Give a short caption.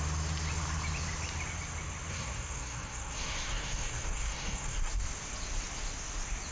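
Steady high-pitched drone of insects such as crickets in the surrounding vegetation.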